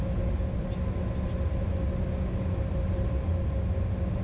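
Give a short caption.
Cabin noise inside an Embraer E190 taxiing: the steady drone of its GE CF34 turbofan engines at low taxi power, with a steady high hum over it and no rise in level.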